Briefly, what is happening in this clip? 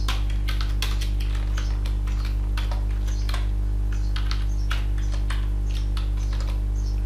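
Keystrokes on a computer keyboard, typing in quick, uneven runs of clicks, over a steady low electrical hum.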